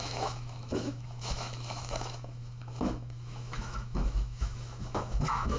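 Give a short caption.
Product packaging being handled and unwrapped: plastic and cardboard crinkling and tearing in irregular bursts, with a few sharp knocks and a steady low hum underneath.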